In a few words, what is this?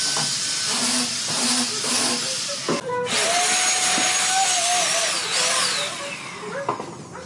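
power tool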